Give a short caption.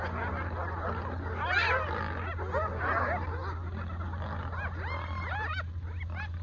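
A pack of spotted hyenas calling over one another while squabbling at a kill, with many overlapping high calls that rise and fall in pitch.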